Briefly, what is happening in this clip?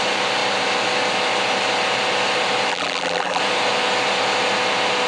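Pneumatic die grinder with a paint-stripping disc running steadily on the bare steel hood: a constant whirring hiss with a steady whine.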